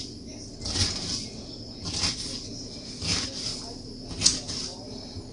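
Chef's knife cutting through pineapple flesh onto a plastic cutting board, a string of short knocks and slicing sounds roughly every second, the sharpest about four seconds in, over a steady low hum.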